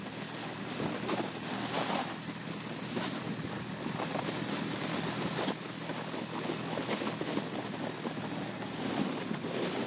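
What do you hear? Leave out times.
Wind buffeting the microphone in gusts over a steady rushing hiss of a sled being towed fast across snow.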